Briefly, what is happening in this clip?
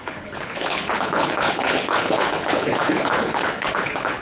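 Audience applauding.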